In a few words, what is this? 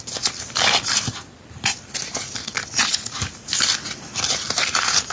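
plastic packaging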